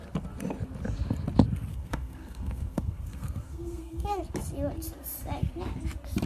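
Fingers rubbing and bumping a phone close to its microphone, with a low rumble and scattered clicks and knocks. A child's voice sounds briefly about four seconds in.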